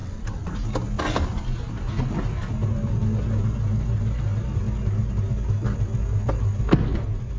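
Pickup truck engine running as the truck drives slowly along the road, a steady low rumble, with a sharp knock about a second in and another near the end.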